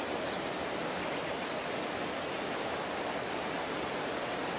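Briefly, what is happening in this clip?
Steady rushing of a shallow river flowing over stones.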